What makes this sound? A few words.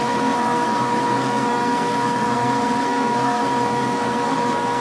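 machine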